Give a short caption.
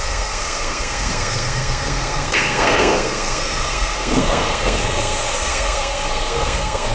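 Chicken frying in oil and masala in an aluminium pot on a gas burner, a steady rushing sizzle, with a silicone spatula stirring and scraping the pot now and then.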